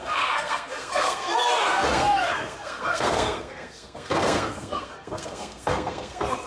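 Pro-wrestling blows landing on a wrestler in the ring corner: several sharp smacks at uneven intervals, with voices shouting between them.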